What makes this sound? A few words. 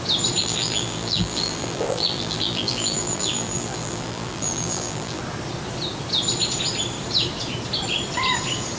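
bird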